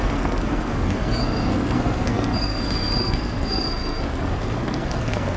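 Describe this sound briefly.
Steady hiss of heavy rain on a flooded road, with the low rumble of cars and a police car driving through the floodwater.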